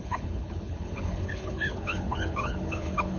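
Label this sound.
puppy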